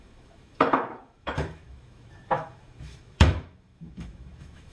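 Dishes (a plate, bowl and cup) knocking and clinking as they are handled at a kitchen cupboard: about six sharp knocks, each ringing briefly. The loudest comes about three and a half seconds in.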